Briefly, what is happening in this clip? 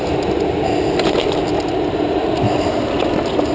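A few sharp clicks and knocks as a fish lip grip and a landing net are handled.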